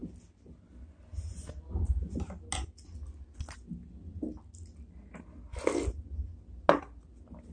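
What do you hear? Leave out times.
Close-miked eating sounds: a metal spoon clinking against a ceramic bowl, flat noodles and spicy broth slurped in, and wet chewing and lip smacks, coming in irregular short bursts.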